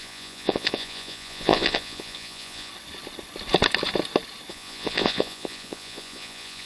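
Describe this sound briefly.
Mountain bike rattling over bumps on a dirt trail.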